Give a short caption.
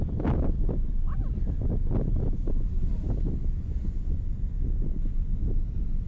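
Steady, loud low rumble inside a car, with wind buffeting the microphone and faint voices now and then.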